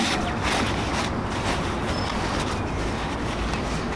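Nylon parachute fabric rustling as the S-folded main canopy is pressed down to keep the air out and the deployment bag is pulled over it, with a couple of light clicks.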